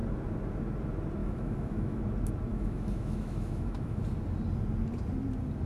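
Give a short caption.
Car driving at low speed, heard from inside the cabin: a steady low rumble of tyre and engine noise, with a couple of faint clicks.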